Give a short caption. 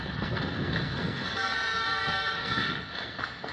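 Passenger coach running along the track with steady wheel and running noise, heard from the open doorway.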